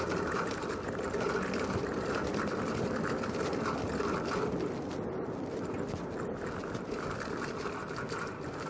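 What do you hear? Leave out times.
Bike-share bicycle rolling over cobblestones and paving, its wheels and frame giving a continuous fast, irregular rattle.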